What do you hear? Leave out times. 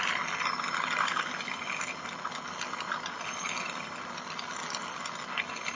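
Jeweller's gas torch flame hissing steadily while sterling silver wire is heated for hard soldering.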